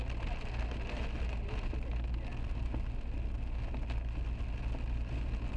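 Steady low engine and road rumble heard from inside a moving taxi, with tyres hissing on the wet road and rain on the car.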